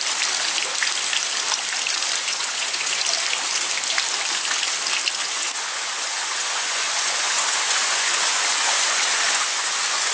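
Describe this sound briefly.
Steady rain falling, with runoff water pouring and splashing.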